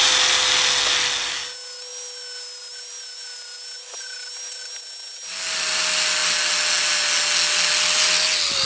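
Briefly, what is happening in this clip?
Angle grinder with a sanding disc running against a wooden knife handle: the motor spins up to a steady whine under a loud hiss of sanding.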